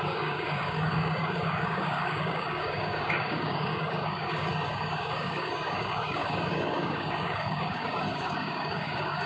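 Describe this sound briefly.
A heavy vehicle's engine running steadily.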